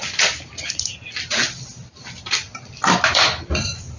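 Soft scattered handling sounds: a few light knocks and rustles as a handheld rotary tool and its cord are moved and set down on a concrete workbench, the tool not running. The loudest knocks come about three seconds in.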